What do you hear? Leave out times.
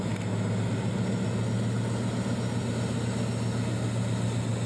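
Diesel locomotive engines working hard under power. First, Class 68 No. 68001's V16 diesel passes close, loud, and fades away.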